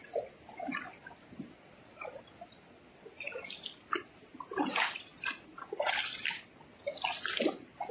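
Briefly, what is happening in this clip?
A chorus of cicadas and crickets gives a steady, rapidly pulsing high buzz throughout.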